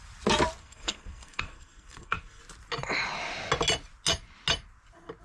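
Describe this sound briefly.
Metal tools clinking and scraping as a wrench turns a crank installer tool, drawing a crankshaft into an AF05 scooter engine case. Irregular sharp clinks and knocks throughout.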